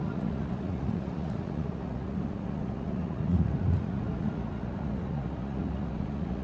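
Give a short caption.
Steady cabin noise of a small petrol car driving slowly on a wet road in the rain: a low engine rumble with tyre and rain hiss.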